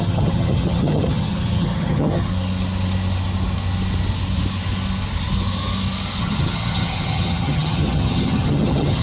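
Kubota DC70 Plus combine harvester running steadily while cutting rice, its diesel engine giving a constant low hum, with a few brief knocks and rattles from the machine.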